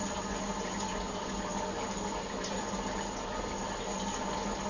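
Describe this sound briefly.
Aquarium filter running, a steady, unbroken sound of moving water in a goldfish tank.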